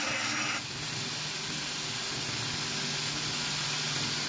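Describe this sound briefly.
Belt grinder grinding the edge bevels of a 5160 spring-steel card blank, a steady grinding hiss with two short breaks.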